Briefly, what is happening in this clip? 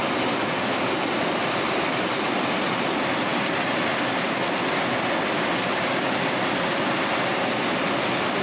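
Steady rushing of flowing water, an even noise that neither swells nor breaks.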